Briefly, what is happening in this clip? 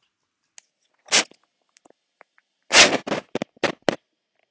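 A scattered series of short, sharp clicks and knocks against near silence. They come one at a time.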